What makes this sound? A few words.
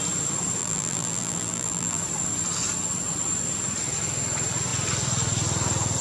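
engine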